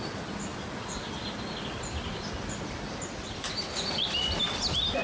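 Birds chirping and singing faintly over quiet outdoor background noise, with louder, quicker calls in the last second or two.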